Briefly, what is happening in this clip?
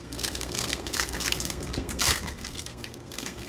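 Plastic wrapper of a 1988 Score baseball card pack crinkling as it is torn open by hand. The crackling is irregular.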